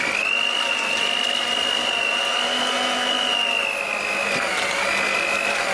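Handheld electric mixer running steadily with a high whine, its wire beaters churning softened cream cheese and cream in a glass bowl. The pitch sags slightly about four seconds in.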